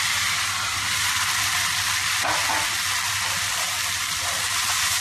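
Boiled chickpeas and masala sizzling steadily in hot ghee and ajwain tempering in a steel kadai as they are stirred.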